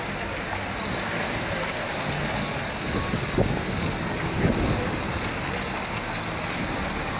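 Passenger cars driving slowly across a cobblestone square, a steady low rumble of engines and tyres on cobbles, with two brief louder thumps about halfway through.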